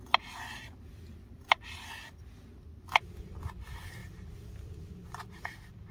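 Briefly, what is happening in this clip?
Wooden-handled folding knife slicing and chopping red onion and orange pepper on a wooden chopping board.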